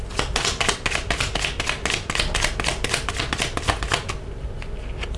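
A deck of cards being shuffled by hand: a fast run of crisp card-on-card clicks that stops about four seconds in.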